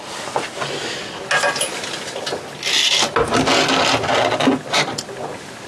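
Bosch front-loading washing machine's drum turning slowly with dry laundry tumbling and rubbing inside, at the load-sensing stage before it doses detergent and fills. Irregular scrapes and clicks, the sharpest one a little over three seconds in.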